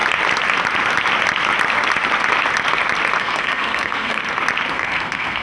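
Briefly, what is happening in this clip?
Theatre audience applauding.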